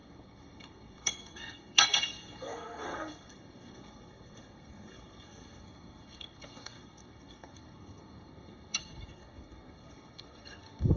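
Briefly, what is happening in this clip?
Metal fork clinking and scraping against a plate.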